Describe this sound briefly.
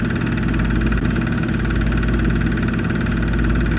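Steady mechanical whir and hum of a running film projector, with a slow, regular low throb, unchanging throughout.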